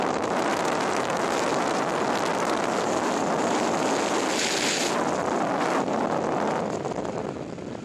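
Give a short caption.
Freefall wind rushing over a skydiving camera's microphone.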